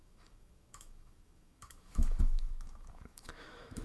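Scattered faint clicks at a computer as the slideshow is advanced. About two seconds in there are a couple of dull thumps, the loudest sounds.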